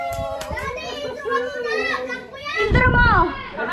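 Several excited voices, children's among them, talking and exclaiming over one another, with a louder outburst about three seconds in.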